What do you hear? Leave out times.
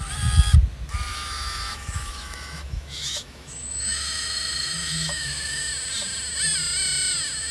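Hydraulic RC excavator's pump whining, its pitch rising and falling and cutting in and out as the boom, arm and swing are worked, with a few low knocks along the way.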